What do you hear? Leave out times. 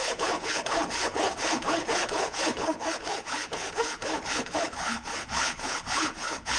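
Millers Falls 28-inch miter box saw, recently sharpened, cutting a wooden board to length by hand.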